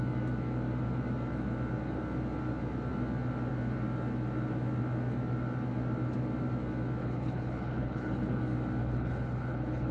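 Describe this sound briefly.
Boeing 747 cabin noise during climb-out: a steady, loud drone of the jet engines and rushing air, with a low hum and a few higher humming tones held steady throughout.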